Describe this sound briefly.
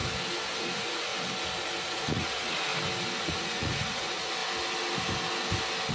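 Belt grinder running with a stainless steel knife blade held against its abrasive belt: a steady grinding hiss over the machine's hum, with scattered low knocks.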